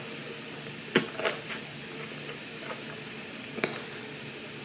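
Broccoli crunching in the mouth as it is bitten and chewed: three quick crisp crunches about a second in, and one more shortly before four seconds.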